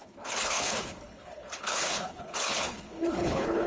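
Men's voices shouting in short, loud bursts, three in quick succession, then a held, lower-pitched call in the last second.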